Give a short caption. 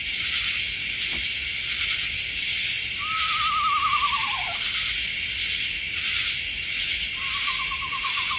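A steady night insect chorus, with an owl calling over it.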